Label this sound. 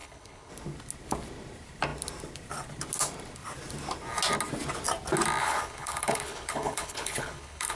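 action figures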